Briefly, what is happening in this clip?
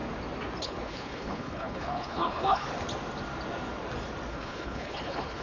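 Sounds of an amateur football game in play: a few sharp ball strikes.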